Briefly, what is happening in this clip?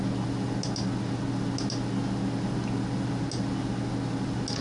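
Computer mouse button clicking.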